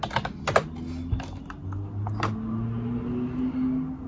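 Typing on a computer keyboard: a quick run of keystrokes in the first second, then a single keystroke about two and a half seconds in, over a low steady hum.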